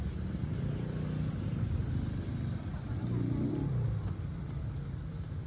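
A motor vehicle engine running close by, swelling and rising briefly about halfway through.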